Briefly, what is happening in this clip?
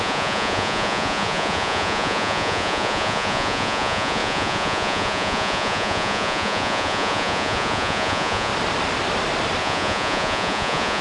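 River rapids rushing over rock ledges: a steady, unbroken wash of water noise.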